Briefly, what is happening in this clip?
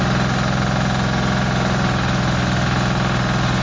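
Small diesel engine running at a steady speed, belt-driving a rice milling machine as paddy is fed through it.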